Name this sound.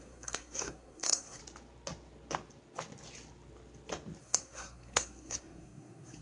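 slime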